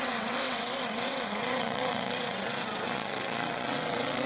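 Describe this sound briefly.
6.0-litre diesel pickup engine running high on the line with a rising turbo whistle.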